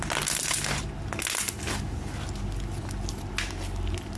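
Thick green slime, mixed with foam chunks and fishbowl beads, being squished and stretched by hand: it crackles and crunches in two dense bursts within the first two seconds, then gives a few lone clicks.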